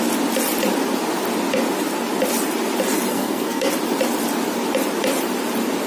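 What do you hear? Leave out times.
Eating by hand: fingers mixing rice with chicken curry on a plate and the mouth chewing, heard as scattered short wet clicks and squishes over a steady background hiss.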